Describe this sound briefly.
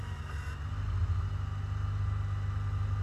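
Garden tractor engine running steadily while powering a backhoe attachment.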